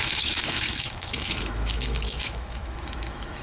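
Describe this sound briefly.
Metal necklace chains and charms jingling and clinking as they are handled, with rustling.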